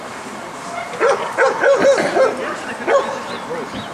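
A dog giving a quick series of short, high yipping barks, about six in a second and a half, then two more single barks near the end.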